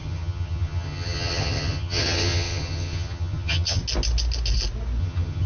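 A short sharp breath through the nose, then a quick run of about eight light clicks over about a second, over a low steady room hum.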